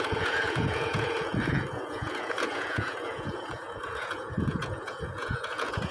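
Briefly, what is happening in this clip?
A vehicle engine running steadily while on the move, with wind and jolts rumbling irregularly on the microphone.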